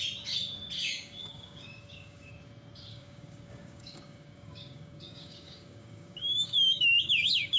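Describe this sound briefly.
Oriental magpie-robin (kacer) singing.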